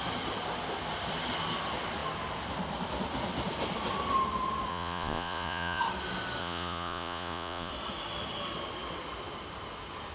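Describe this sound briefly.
Two coupled Class 323 electric multiple units arriving and slowing along the platform: a rising rumble of wheels on rail, with whining tones that fall slowly in pitch as the train slows.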